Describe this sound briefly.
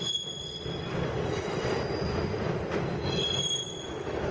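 Freight cars rolling past close by.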